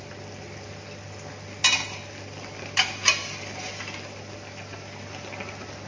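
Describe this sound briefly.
A metal spatula and ladle clink and scrape against a steel plate and a steel wok as tofu cubes are pushed off the plate into the broth.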